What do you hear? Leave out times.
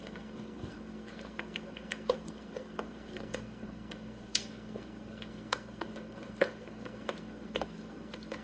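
Rubber spatula stirring thick, thickening corn pudding in a stainless steel pot: irregular soft clicks and scrapes as it drags through the paste and knocks the pot, over a steady low hum.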